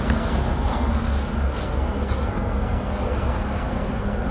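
Noodles slurped off chopsticks, faint short sucking sounds, over a steady low rumble with a faint hum.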